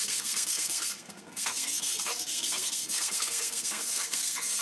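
Sandpaper rubbed by hand along a rusty steel square-tube frame, rust being sanded off: a steady scratchy rasp of back-and-forth strokes, with a short pause about a second in.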